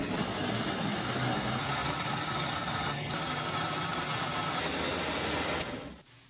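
A loud motor-driven machine running steadily, with a faint steady whine in its noise. It starts suddenly and stops about five and a half seconds in.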